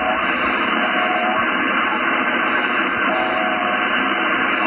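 Yaesu FTDX10 transceiver's loudspeaker giving steady band static from 20-metre sideband reception, a muffled hiss with a faint whistle that comes and goes several times.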